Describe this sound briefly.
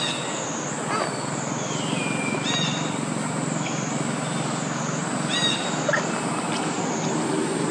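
Outdoor ambience under trees.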